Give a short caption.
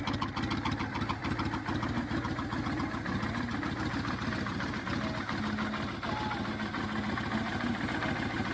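2004 Kawasaki Nomad motorcycle's V-twin engine idling steadily.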